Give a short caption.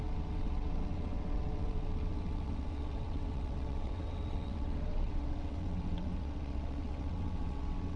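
Kubota mini excavator's diesel engine running under load as it works.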